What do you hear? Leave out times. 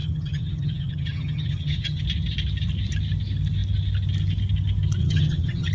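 A dense, steady chirring chorus of small field creatures, frogs and insects of a flooded rice paddy, with scattered sharp clicks. Wet rice stems and mud are handled close by, adding rustling and soft wet pats.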